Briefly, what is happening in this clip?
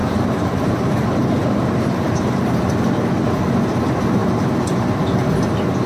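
Steady background rumble with a few faint, light clicks scattered through it.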